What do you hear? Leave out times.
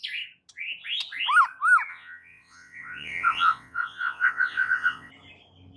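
White-rumped shama singing in full voice: a fast string of varied whistled phrases, sliding up and down, with a couple of short pauses between runs.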